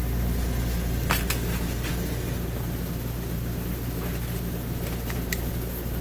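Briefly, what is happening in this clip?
A steady low machine hum with an even hiss, broken by a few faint light clicks.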